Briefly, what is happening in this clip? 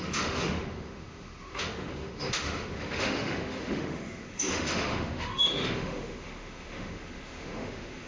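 Buses' air brakes hissing in a string of short bursts, about seven of them, over the low rumble of diesel engines running.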